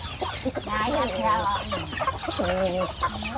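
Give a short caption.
Chickens clucking and chirping almost without pause, many short calls overlapping, with a few lower, longer clucks now and then.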